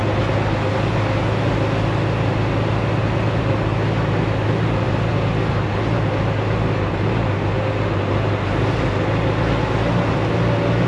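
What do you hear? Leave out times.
Semi-truck's diesel engine heard from inside the cab while driving, with steady road noise.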